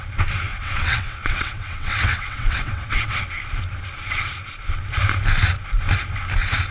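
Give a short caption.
Wind rumbling on the head-mounted camera's microphone, over irregular close crunching and rustling from footsteps on beach shingle and the red nylon paraglider wing being handled.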